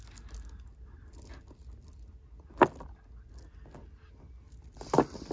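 Strands of natural keshi pearls handled in the hands, clicking against one another: mostly faint, with one sharp click a little under three seconds in and a short run of clicks near the end.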